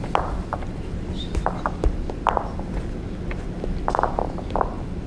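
A handful of sharp clicks and knocks at irregular intervals, each with a short ring, over the steady low hum of an indoor bowls hall.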